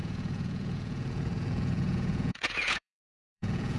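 A small yacht's motor running steadily under way, a low even throb. About two and a half seconds in, a brief rustling burst breaks in and the sound cuts out completely for about half a second before the motor resumes.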